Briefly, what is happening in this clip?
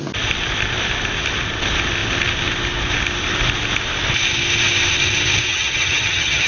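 Small motorbikes running along a road, engine sound mixed with wind and road noise.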